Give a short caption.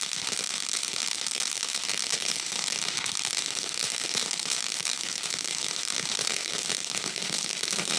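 Black Cat Firecracker Barrage consumer firework going off: a dense, continuous crackle of rapid small pops.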